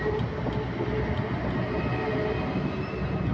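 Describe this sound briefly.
Translink diesel multiple unit passing close by over a level crossing.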